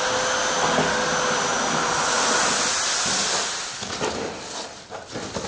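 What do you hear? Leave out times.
An electric motor runs with a steady whine and a rush of air.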